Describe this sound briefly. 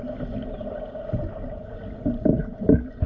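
Underwater breathing of a diver on a regulator: a steady low rumble and faint hum, broken a few times by loud rushing bursts of exhaled bubbles.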